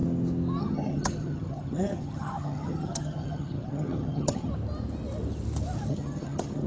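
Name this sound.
ball kicks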